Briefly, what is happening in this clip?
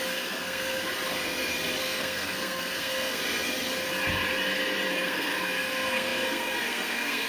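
Electric carpet agitator machine running steadily with a constant motor hum while its brush scrubs the carpet.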